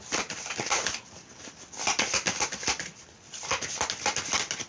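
A deck of cards being shuffled by hand: three short bursts of quick flicking clicks as the cards slide and slap against each other.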